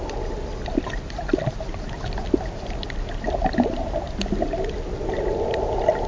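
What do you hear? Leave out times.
Underwater sound.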